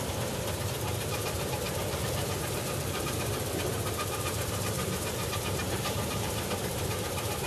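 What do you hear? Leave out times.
Gill 961 combine harvester running steadily while cutting wheat: the engine's steady rumble together with the whir of the header and threshing machinery, with a steady high whine over it, heard from the driver's platform.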